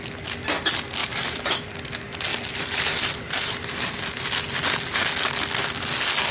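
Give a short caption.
Clear plastic packaging crinkling as it is handled, in irregular bursts.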